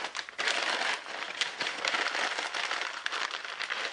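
Pink butcher paper crinkling and rustling as it is rolled and tucked by hand around a rack of ribs.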